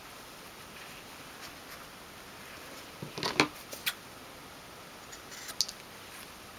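Scissors trimming loose threads from a small piece of hemmed fabric: a few short, separate snips and clicks, the loudest a little before halfway.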